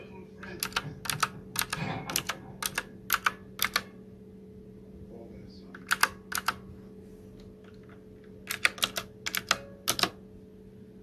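Typing on a typewriter-style mechanical keyboard with clicky blue switches: three bursts of sharp key clicks separated by short pauses, the longest run about half a second in and another near the end.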